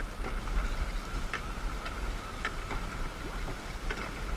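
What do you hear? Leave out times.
Dragon boat paddles working in unison.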